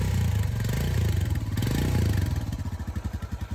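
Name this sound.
motorcycle engine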